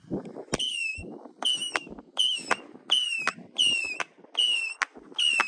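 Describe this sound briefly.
Saturn missile battery firing.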